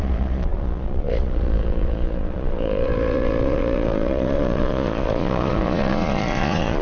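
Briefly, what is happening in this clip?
BMW E92 M3's S65 V8 through an aftermarket exhaust, pulling through the gears: the engine note climbs slowly in pitch, drops back, and climbs again several times.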